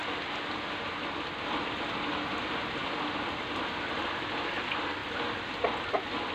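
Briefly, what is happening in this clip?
Steady hiss of rain falling on vegetation and ground.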